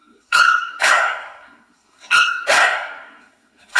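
Scottish Terrier barking sharply five times, the barks coming in pairs, to count out an answer.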